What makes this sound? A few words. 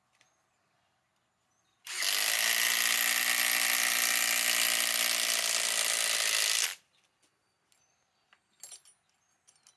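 impact driver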